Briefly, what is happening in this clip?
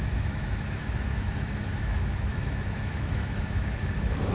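Car engine idling with a steady low hum.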